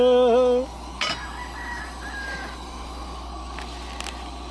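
A rooster crowing: a rising call that settles into a long held note and ends under a second in. A single sharp click follows a moment later, then a steady low hiss.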